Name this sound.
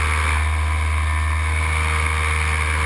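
paramotor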